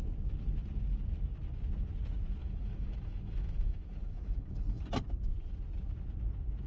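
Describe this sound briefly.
Rain falling on a car's roof and windshield, heard from inside the car over a steady low rumble, with many small taps of drops.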